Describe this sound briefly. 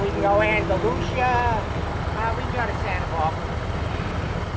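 Motorcycle engines idling at a standstill, a steady low hum.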